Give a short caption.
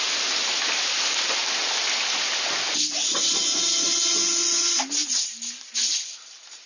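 Fiberglass insulation batts rustling and crunching as they are handled and cut under a wooden board.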